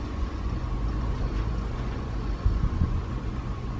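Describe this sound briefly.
Steady low background rumble with a faint steady hum above it.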